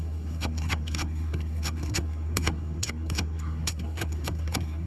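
Sharp metallic clicks, several a second at uneven spacing, as a ribbed steel rod is worked back and forth against the steel of an excavator bucket linkage, over a steady low machine hum.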